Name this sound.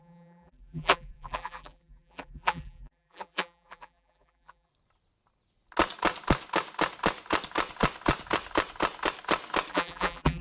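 BB gun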